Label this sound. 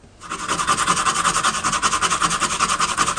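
ginger grater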